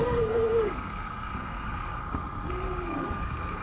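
A steady high whine and low rumble, with two drawn-out, voice-like calls that rise and fall, one in the first second and another about three seconds in.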